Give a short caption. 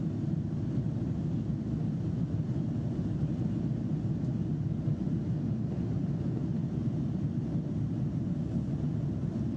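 Jet airliner cabin noise in flight: a steady low rumble of the engines and rushing air heard from inside the cabin.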